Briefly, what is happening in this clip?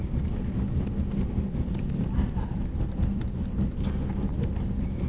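Typing on a laptop keyboard: a run of light, irregular key clicks over a steady low room hum.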